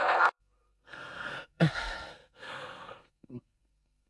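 A person breathing audibly: three breathy breaths of about half a second each, following a burst of speech that cuts off suddenly about half a second in.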